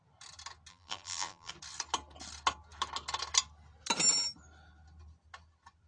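Ratchet wrench clicking in quick irregular runs as it backs off a 10 mm spring-loaded bolt on a car's exhaust joint, with a short loud squeak about four seconds in and fainter metal ticks after.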